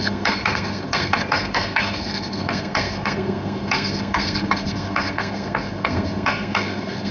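Chalk writing on a blackboard: an irregular run of sharp taps and short scratches, about two or three a second, as letters are chalked one after another.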